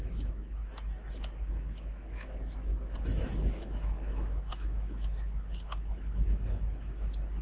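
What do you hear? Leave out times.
Computer mouse clicking at irregular intervals, a dozen or more sharp clicks, some in quick pairs, over a steady low hum.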